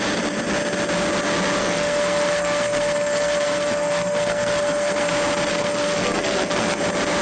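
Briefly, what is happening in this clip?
Inflatable bounce-house blower switched on: its motor spins up with a rising whine, runs loud and steady with rushing air.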